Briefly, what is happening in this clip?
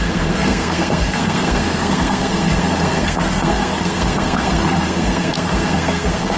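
Pan of water at a rolling boil on a gas burner, with glass noodles boiling in it: a steady bubbling.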